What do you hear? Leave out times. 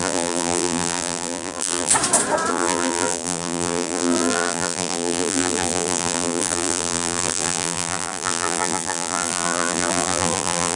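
Domestic pigeons cooing repeatedly in a loft, with a few brief loud rustles of wing flaps.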